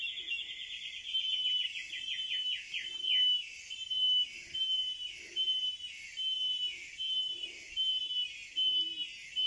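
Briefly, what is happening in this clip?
A high, thin animal call in the forest, first a steady rapidly pulsing tone.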